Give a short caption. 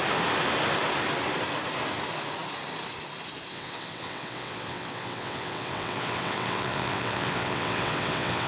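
An EU07 electric locomotive hauling a passenger train comes up and passes close by.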